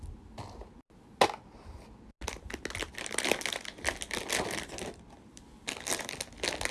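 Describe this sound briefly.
Crinkling of plastic snack packets as they are handled and set down into a drawer, in bursts broken by many sudden short gaps.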